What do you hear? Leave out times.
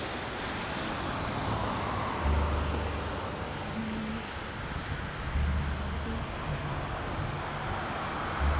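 Highway traffic: cars driving past one after another in rising-and-falling swells over a steady road noise.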